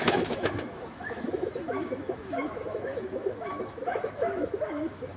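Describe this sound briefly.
Domestic pigeons cooing over and over in low, wavering calls.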